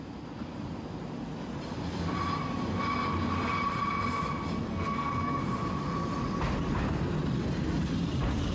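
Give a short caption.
Eizan Electric Railway electric train arriving at the platform, its rumble growing steadily louder.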